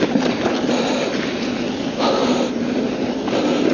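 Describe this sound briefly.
Mountain bike rolling fast down a dirt singletrack: steady tyre and wind noise.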